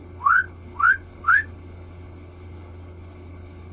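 Short rising whistled notes, three in quick succession about half a second apart, stopping under two seconds in, over a steady low hum.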